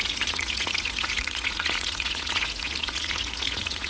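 Cornflour-and-flour-coated boneless chicken thigh pieces frying in hot oil in a pan: a steady, dense sizzle and crackle.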